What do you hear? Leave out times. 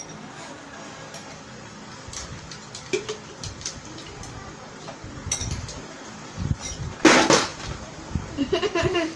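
Metal spoons clinking and scraping against bowls as two children eat.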